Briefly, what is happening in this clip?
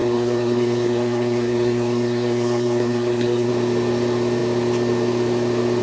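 NuTone ceiling exhaust fan running steadily, a motor hum made of a low drone with a few steady higher tones.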